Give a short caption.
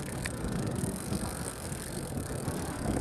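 Steady low rumble of wind and water noise at the stern of a trolling boat while a lake trout is netted.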